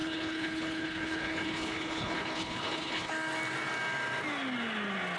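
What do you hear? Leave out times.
Shop vacuum motor running with a steady whine during car-interior cleaning.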